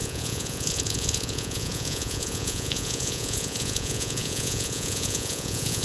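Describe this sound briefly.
Dumplings pan-frying in oil in a nonstick pan.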